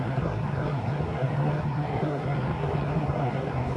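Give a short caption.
Steady cabin noise of an airplane in flight: an even drone of engines and rushing air, heaviest in a low hum, with no change throughout.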